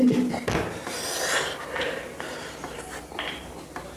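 Close-miked eating sounds: a sharp crunch under a second in, then quieter chewing and rustling of food.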